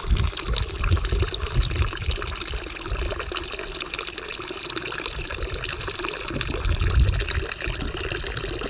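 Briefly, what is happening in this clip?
Water running steadily from a village fountain into a concrete trough, with irregular low gusty rumbles on the microphone.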